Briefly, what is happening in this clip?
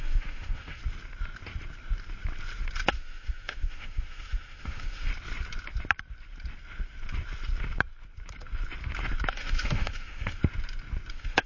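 Mountain bike descending a rough forest singletrack, heard through a rider-mounted camera: a constant low rumble of wind and vibration on the microphone, with frequent sharp clicks and knocks as the bike rattles over the bumpy trail.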